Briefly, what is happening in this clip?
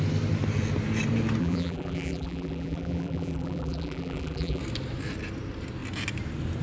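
Urban street traffic.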